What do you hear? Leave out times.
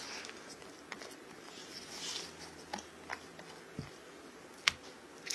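Silicone spatula stirring and scraping a thick batter in a glass bowl.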